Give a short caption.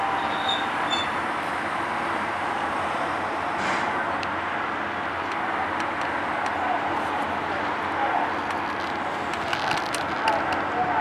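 A large car ferry's engines and propellers running steadily as it manoeuvres stern-first to the quay, churning the water.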